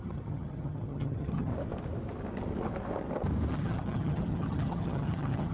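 Pickup truck driving across lake ice towing a fish-house trailer: a steady low rumble of engine and tyres with wind buffeting the microphone, getting louder about three and a half seconds in, with scattered clicks and crackles.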